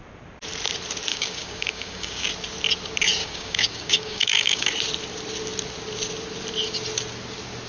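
Dry leaves and pine straw rustling and crunching in scattered crackly bursts as two young raccoons wrestle on the leaf litter, busiest near the middle and sparser toward the end, over a faint steady hum.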